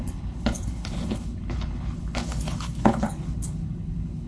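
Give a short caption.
Scattered light clicks and rattles of oracle cards being handled on a table, with beaded bracelets clinking on the wrist, over a faint steady low hum.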